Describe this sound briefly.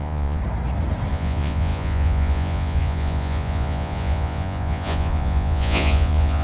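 Plastic grocery bags rustling and crinkling as they are lifted and set down in a car's cargo area, with several sharp crackles of the bags, over a steady low outdoor rumble.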